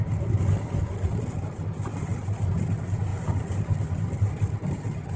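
Car cabin noise while driving on a wet road: a steady low engine and tyre rumble with a hiss above it.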